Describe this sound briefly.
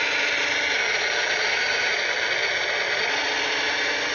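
Radio-controlled model wheel loader driving and working its bucket.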